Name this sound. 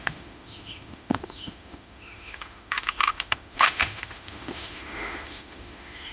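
rifle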